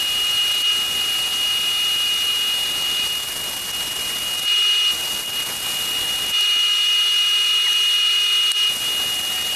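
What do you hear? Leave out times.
Wood lathe running with a steady high whine, while sandpaper held by hand is pressed against the spinning wooden workpiece at intervals, adding a rough hiss that comes and goes.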